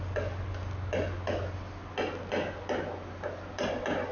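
Stylus tapping on the glass of an interactive display panel while handwriting: faint, irregular clicks, two or three a second, over a steady low hum.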